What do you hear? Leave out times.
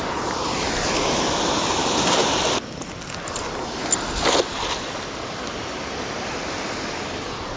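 Wind buffeting the microphone over the steady rush of a waterfall.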